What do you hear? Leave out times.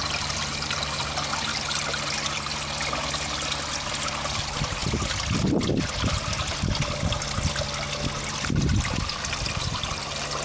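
Two stainless-steel spillway waterfalls pouring steadily into a koi pond, a continuous splashing trickle.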